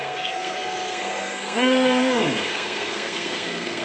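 Diesel semi-truck engines running hard in a drag race, with a faint high whistle that rises slowly. About two seconds in, a loud pitched tone holds for about half a second and then slides down in pitch.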